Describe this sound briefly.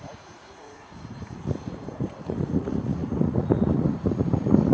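80 mm electric ducted-fan model jet (an RC L-39) flying overhead.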